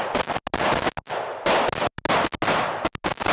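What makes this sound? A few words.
rifle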